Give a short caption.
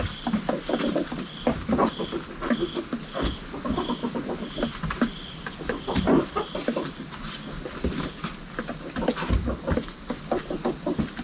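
Chickens moving about and pecking: irregular soft taps and rustles.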